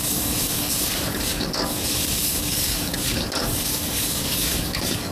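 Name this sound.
wok spatula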